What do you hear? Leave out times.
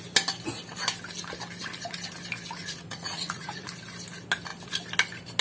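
Metal spoon stirring a thick marinade in a ceramic bowl, clinking and scraping against the bowl in quick, irregular taps.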